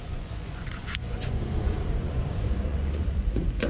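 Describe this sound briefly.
Sheet-metal bonnet of a Massey Ferguson 245 DI tractor being unlatched by hand: scattered clicks and knocks from the side latch and panel.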